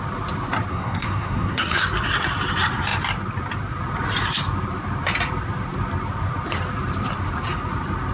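Aluminium foil crinkling as it is pressed over the mouths of glass sample bottles, with scattered light clicks and taps of glass on a plastic rack; the loudest crinkling comes between about one and a half and four and a half seconds in. A faint steady hum runs underneath.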